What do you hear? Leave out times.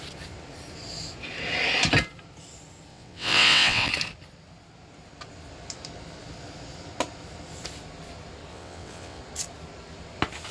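Workshop handling noise over a steady low background hum.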